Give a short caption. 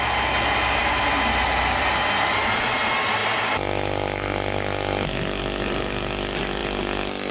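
Electric cloth-cutting machines slicing through stacked denim and an industrial sewing machine running, one after another.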